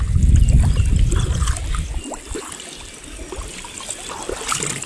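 Pond water splashing and trickling as a wet fishing net is handled and lifted out of the water by a wading man, with a low rumble for the first couple of seconds.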